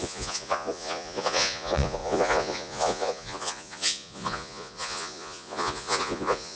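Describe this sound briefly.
Cardboard toy box and its plastic packaging being handled and opened: irregular crinkling, clicks and scrapes.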